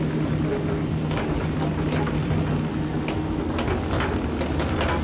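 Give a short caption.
Kubota KX71 mini excavator's diesel engine running steadily under work.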